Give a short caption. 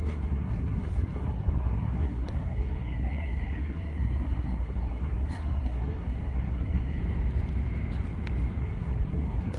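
Joetsu Shinkansen bullet train running at speed, heard from inside the passenger cabin: a steady low rumble with a few short clicks scattered through it.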